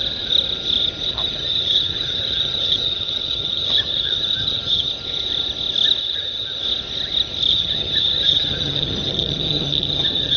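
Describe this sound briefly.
Night chorus of crickets: a steady, shrill, pulsing trill, with faint short calls from other animals scattered through it.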